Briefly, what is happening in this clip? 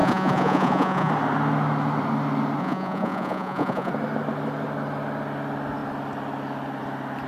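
A motor vehicle passing close by on the street.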